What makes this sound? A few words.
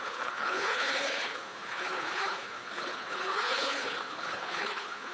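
RC car engine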